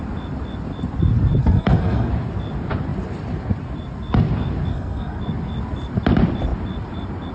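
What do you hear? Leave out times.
Aerial fireworks shells bursting in a series of sharp bangs.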